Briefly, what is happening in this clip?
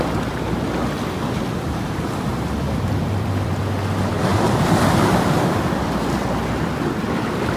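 Ocean surf.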